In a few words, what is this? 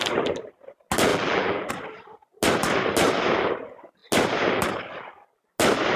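firework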